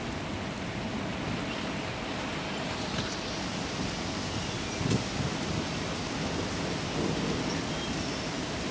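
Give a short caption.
Steady rain falling on a lawn and road in a thunderstorm, with low rumbles of thunder.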